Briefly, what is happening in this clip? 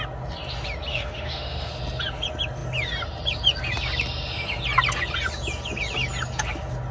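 Backyard hens clucking and chirping softly, a scatter of short calls throughout, over a faint steady low hum.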